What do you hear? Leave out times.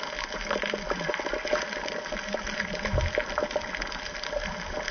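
Underwater sound picked up by a submerged camera: a steady muffled wash of water dotted with many faint crackling clicks.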